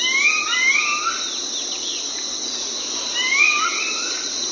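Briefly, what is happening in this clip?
Outdoor insect chorus trilling steadily at a high pitch.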